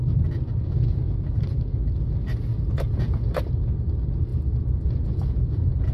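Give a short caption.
Road noise inside a moving car.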